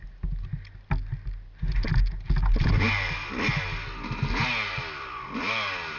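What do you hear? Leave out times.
Off-road dirt bike engine.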